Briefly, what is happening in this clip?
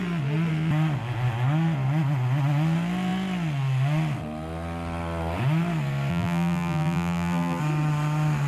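Two-stroke chainsaw cutting into the base of a gum tree trunk, running at high revs under load.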